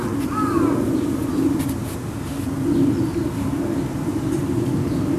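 Domestic cat growling: a low, continuous growl that eases briefly a couple of times. It is a cat's warning growl during a face-off with another cat.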